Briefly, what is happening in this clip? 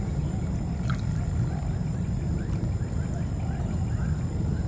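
Outdoor ambience: a steady low rumble under a constant thin high tone.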